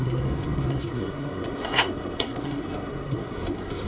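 A trading card and a clear plastic card holder rubbing and scraping as the card is handled and slid into the holder: faint rubbing with a few brief scrapes about two seconds in and again near the end.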